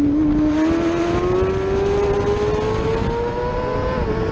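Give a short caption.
600cc race motorcycle engine at high revs, heard from on board the bike.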